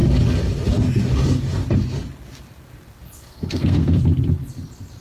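Bumps and knocks from movement at the table, then a patio chair being dragged aside about four seconds in.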